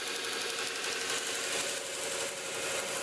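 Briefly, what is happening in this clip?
Jet 6x48-inch belt and 12-inch disc sander combo running with no load, its 1.5 hp belt-drive motor humming steadily with a high whine.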